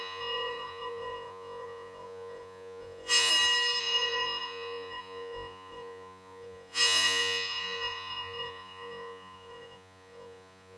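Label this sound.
bell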